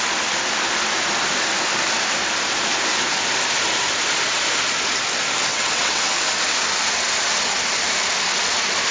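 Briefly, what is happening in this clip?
Two circa-1930 Boucher 2100 standard gauge tinplate locomotives running double-headed with a freight train: a loud, steady rushing noise of the train rolling on tinplate track.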